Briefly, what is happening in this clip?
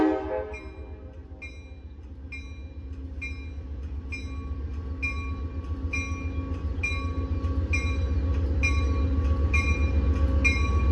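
Amtrak push-pull passenger train arriving at a station.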